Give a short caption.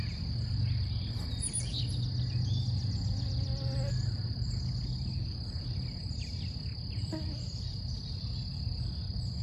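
Steady, unbroken high-pitched insect chorus of crickets or katydids over a low steady rumble, with a few short, faint chirps scattered through.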